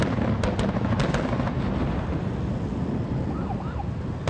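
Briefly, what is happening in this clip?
Aerial fireworks shells bursting overhead: a continuous heavy rumble of booms and echoes.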